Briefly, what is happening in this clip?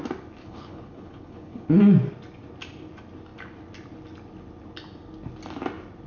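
A person biting and chewing corn on the cob: a string of short, uneven bites and chews with pauses between them.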